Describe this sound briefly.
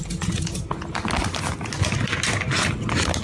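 Plastic food pouch crinkling as it is handled: a string of irregular sharp crackles.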